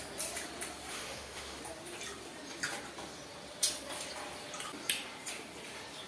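Two people eating with their hands from steel plates: a handful of scattered small clicks and taps over a low steady hum.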